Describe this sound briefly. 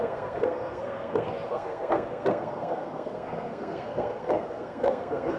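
Chichibu Railway electric train heard from inside the driver's cab as it pulls away from a station, with a steady hum and irregular clicks and knocks from the wheels passing over rail joints and points.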